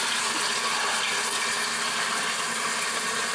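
Kupaty sausages sizzling in a covered frying pan on the stove, a steady even hiss.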